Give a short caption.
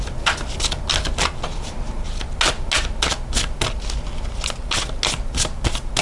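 A tarot deck being shuffled by hand.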